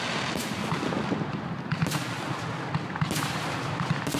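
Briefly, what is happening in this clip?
Fireworks finale barrage.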